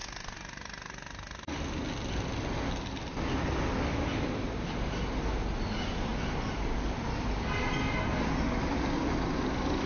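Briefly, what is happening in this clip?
Steady street traffic noise.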